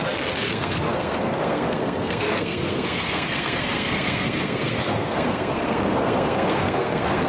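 Wind buffeting a phone's microphone on a moving motorcycle, a steady rush of noise, with the motorcycle's engine running underneath.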